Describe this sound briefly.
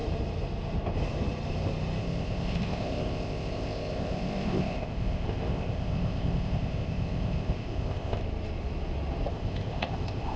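Race car's engine heard from inside the stripped, roll-caged cabin, running hard on track. Its pitch climbs in long pulls through the gears.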